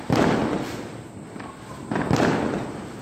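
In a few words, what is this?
firecracker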